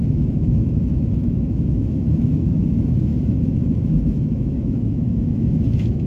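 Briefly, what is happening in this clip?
Boeing 737 jet engines and runway rumble heard from the cabin over the wing during the takeoff roll: a loud, steady, deep rumble.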